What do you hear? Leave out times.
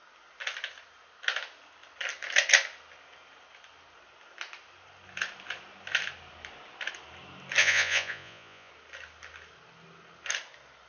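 A 3x3 Rubik's cube being turned by hand: its plastic layers click and clack in short bursts of quick turns, with brief pauses between them.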